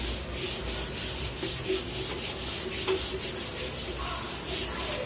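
Whiteboard eraser rubbed back and forth across a whiteboard, wiping it clean: faint, evenly repeated strokes, about two to three a second.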